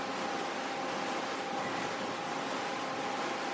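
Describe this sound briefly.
Automatic car wash tunnel running: cloth wraparound brushes spinning and slapping against a foam-covered car amid water spray, with a steady machine whine over the wash noise.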